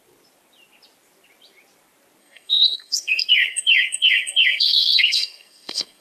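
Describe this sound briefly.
Songbird singing clear whistled notes. First comes an evenly spaced run of about eight steady notes.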